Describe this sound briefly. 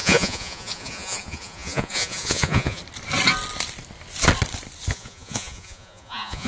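Handling noise of a phone being moved against cloth: rustling and crackling with irregular sharp knocks.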